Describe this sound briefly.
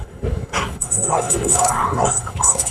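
Dog whining and yipping.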